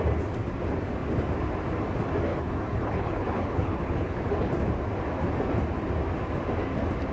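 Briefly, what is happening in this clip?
A 211 series electric train running along the track, heard from inside its driver's cab: a steady rumble of wheels on rail with the odd faint click.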